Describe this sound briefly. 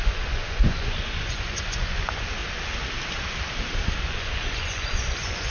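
Outdoor ambience: an uneven low rumble on the microphone, with a few short, high bird chirps scattered through it.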